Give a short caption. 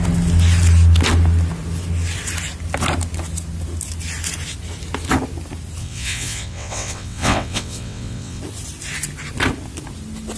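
Clear plastic sleeves of a binder album crinkling and swishing as pages are turned.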